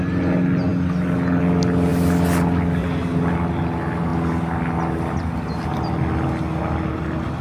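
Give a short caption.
Engine of a river cruise boat running steadily as the boat passes at low speed.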